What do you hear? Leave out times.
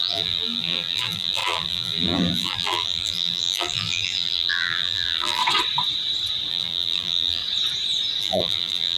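Hand-milking a cow.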